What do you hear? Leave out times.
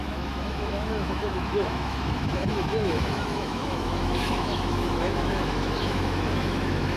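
Class 711 diesel multiple unit running into the station and drawing to a stop.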